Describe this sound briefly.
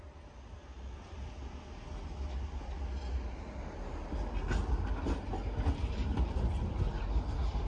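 A Sheffield Supertram tram draws near and passes close by.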